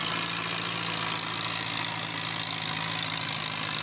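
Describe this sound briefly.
Farmall M farm tractor engine running steadily under load as it pulls a weight-transfer sled, a constant low drone with no revving.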